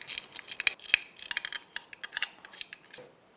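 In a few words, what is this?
hand tool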